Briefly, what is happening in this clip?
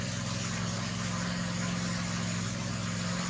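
A steady low motor-like hum under an even hiss, unchanging throughout.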